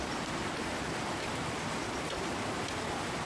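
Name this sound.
clicks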